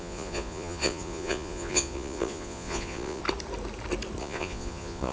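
Close-up chewing of a crunchy pickled cucumber: a string of small, crisp crunches and mouth clicks, a few a second.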